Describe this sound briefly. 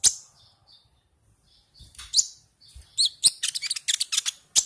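Olive-backed sunbird singing in a cage.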